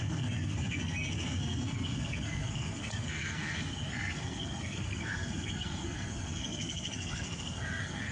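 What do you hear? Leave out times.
Night insects, such as crickets, trilling steadily in high, finely pulsing tones, with shorter chirps repeating among them.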